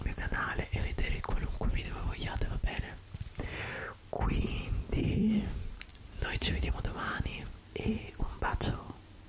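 Close-up whispering into a microphone, broken up by many short, soft clicks.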